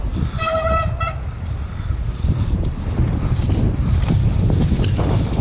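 Downhill mountain bike riding a dirt woodland trail, with wind on the helmet camera's microphone and steady tyre noise and rattles. About half a second in comes a brief pitched honk in two short pulls, typical of disc brakes squealing under braking.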